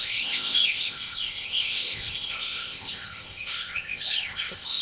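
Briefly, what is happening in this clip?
Lovebirds singing: a fast, nearly unbroken stream of high-pitched chirps and trills, with several calls overlapping.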